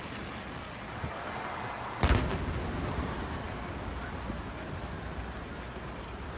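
An aerial fireworks shell bursting with one loud boom about two seconds in, its rumble trailing off over the next couple of seconds; a faint pop comes about a second before it.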